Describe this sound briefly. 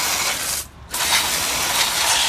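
A garden hose spray nozzle jets water onto a heat pump's outdoor condenser coil and the ground beside it, making a steady hiss.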